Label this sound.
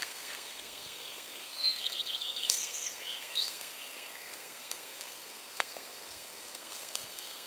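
bird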